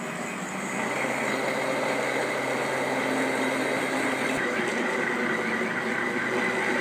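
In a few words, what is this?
blender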